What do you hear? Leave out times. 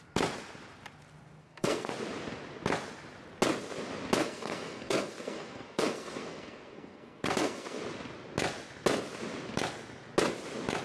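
Thunder King 25-shot fireworks cake firing shot after shot.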